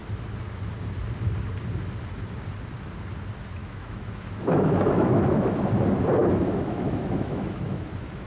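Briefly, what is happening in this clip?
Thunder over a steady low rumble and hiss of rain.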